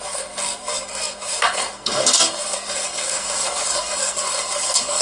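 Wire balloon whisk beating bicarbonate of soda into dark boiled sugar and golden syrup in a stainless steel saucepan: continuous rapid scraping and clinking of the wire against the pan, with a few louder knocks about a second and a half to two and a half seconds in.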